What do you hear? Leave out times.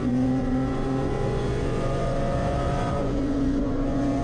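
Honda Civic EG's B18C 1.8-litre four-cylinder VTEC engine heard from inside the cabin under hard track driving. The engine note climbs and drops again and again with throttle and gear changes.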